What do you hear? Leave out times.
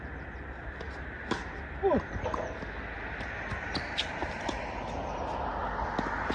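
Tennis ball struck by a racket.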